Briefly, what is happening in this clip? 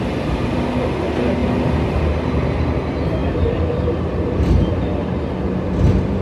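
Hong Kong double-decker tram running along street track, heard from on board: a steady rumble of steel wheels on the rails with motor hum.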